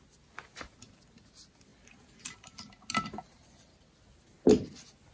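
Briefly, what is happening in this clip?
Light, scattered clicks and taps of small metal carburetor parts and hand tools being worked on a bench during disassembly.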